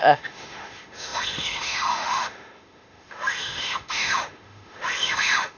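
Spinning fishing reel on light braided line, rasping in three bursts about a second long each while a hooked fish is being fought.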